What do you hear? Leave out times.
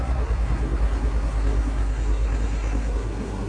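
Passenger coaches of a train rolling past: a steady heavy rumble of wheels on rails.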